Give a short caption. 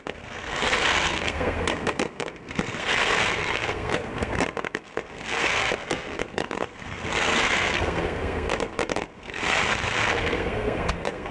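Aerial firework shells launched and bursting in a continuous barrage.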